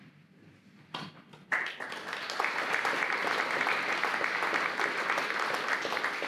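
Audience applause, starting about one and a half seconds in and quickly building to steady clapping.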